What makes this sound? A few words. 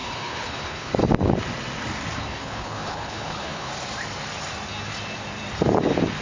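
wind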